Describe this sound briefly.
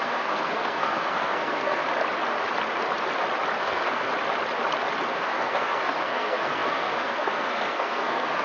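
Shallow rocky stream running over stones: a steady, even rush of flowing water that does not change.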